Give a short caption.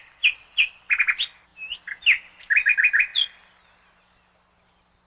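A small bird chirping.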